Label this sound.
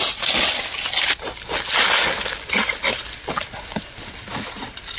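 digging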